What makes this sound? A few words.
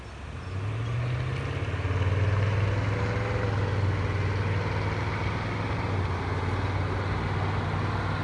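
engine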